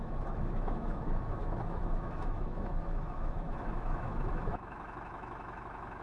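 Bus engine running and body rattling, with scattered knocks, as it drives over a rough dirt track, heard from inside the cabin. About four and a half seconds in it cuts abruptly to a quieter, steady engine idle.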